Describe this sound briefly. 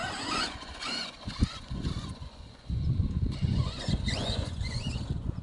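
Electric RC truck's brushless motor whining up and down in pitch with the throttle in three spells, over a low rumble of tyres and chassis on a dirt trail.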